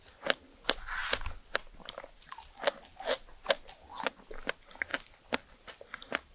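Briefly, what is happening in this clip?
Close-miked chewing of fresh strawberries with chocolate whipped cream: a steady run of small, wet, crunchy clicks from the mouth.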